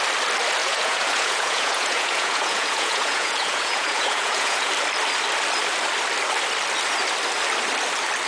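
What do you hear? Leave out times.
Shallow river water rushing over a stony riffle: a steady, even rushing sound.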